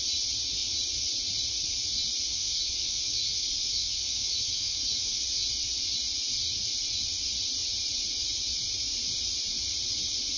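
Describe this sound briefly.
Steady high-pitched insect chorus, an even shrill hiss that does not let up.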